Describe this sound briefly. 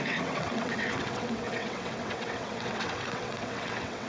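Pair chairlift running: a steady mechanical hum from the moving chair and haul rope, with scattered clicks and rattles.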